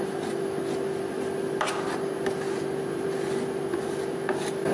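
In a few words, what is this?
ice cream machine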